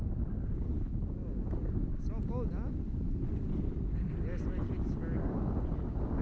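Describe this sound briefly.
Wind buffeting the microphone of a camera carried on a tandem paraglider in flight, a steady low rumble.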